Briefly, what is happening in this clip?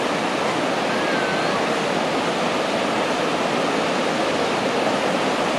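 Steady rush of surf from a rough sea breaking on the beach.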